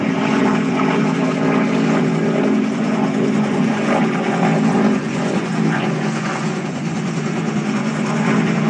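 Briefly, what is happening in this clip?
Loud, steady engine drone holding an even pitch.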